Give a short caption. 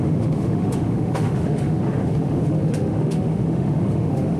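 Jet airliner cabin noise in flight: engines and airflow make a constant low drone, with a few faint clicks.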